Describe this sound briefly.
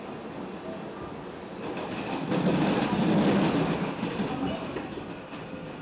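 PATH PA5 subway car running, heard from inside the car.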